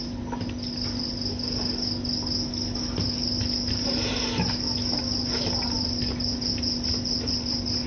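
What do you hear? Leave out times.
Insects chirping in a continuous high-pitched trill, over a steady low hum. Faint scattered clicks of eating rice and fish with the fingers.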